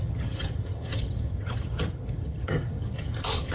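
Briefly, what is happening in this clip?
Clear slime being kneaded and folded by hand, giving irregular sticky clicks and crackles, in denser clusters a few times.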